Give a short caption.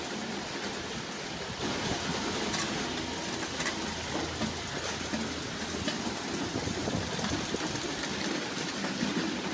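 Avocado packing-line conveyors and sorting machinery running: a steady mechanical rattle and hum with scattered sharp clicks and knocks.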